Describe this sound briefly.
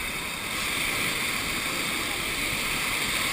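Sea waves washing onto a beach: a steady, faint hiss of surf.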